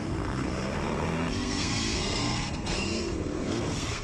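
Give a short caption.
Yamaha 450 four-stroke single-cylinder dirt bike engine under hard riding, revving up and dropping off again and again as the rider works the throttle and gears around the track.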